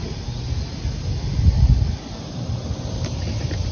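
Wind buffeting the microphone outdoors: an irregular low rumble with no steady tone, swelling briefly about one and a half seconds in.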